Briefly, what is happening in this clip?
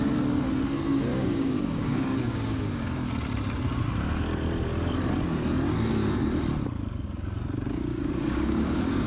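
KTM 300 EXC two-stroke enduro motorcycle engine being ridden hard on a dirt track, revving up and down constantly with the throttle.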